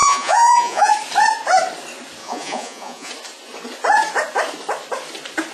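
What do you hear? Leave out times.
Laekenois puppies whining and squealing while their mother licks them.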